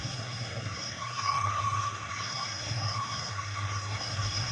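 Heavy diesel engines of Mitsubishi Fuso tanker trucks labouring up a hill in a steady low rumble, with a thin whine joining about a second in. Heavy rain hisses steadily underneath.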